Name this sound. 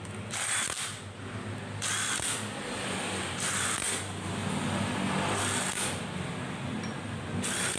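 power screwdriver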